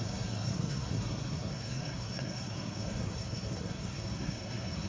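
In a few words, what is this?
vehicle engine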